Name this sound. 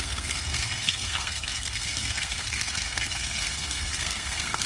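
pouring water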